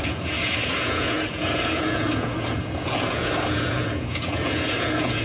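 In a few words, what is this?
rustling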